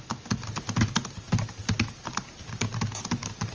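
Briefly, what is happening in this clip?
Typing on a computer keyboard.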